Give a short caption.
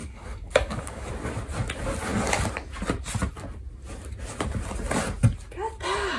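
Paper and packing material rustling and crinkling as items are lifted out of a cardboard box.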